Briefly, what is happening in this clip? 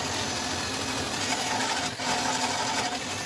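Sandpaper rubbing by hand on the steel of a rusty cleaver.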